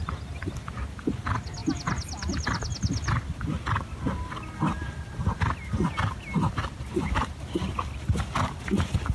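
A horse's hooves thudding on the sand footing of an arena as it canters under a rider, in an uneven run of short dull beats. About two seconds in comes a fast run of high ticks, roughly eight a second, lasting about a second and a half.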